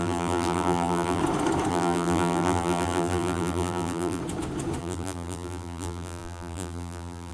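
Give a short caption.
Small live-steam oscillating (wobbler) model steam engine running with a fast, even rhythm.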